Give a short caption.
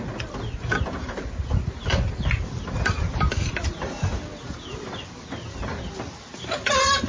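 Metal spoons clicking and scraping against steel bowls, a few sharp clinks.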